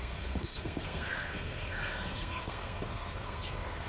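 Insects chirring in a steady, high continuous tone, with a few short, faint chirps about a second in.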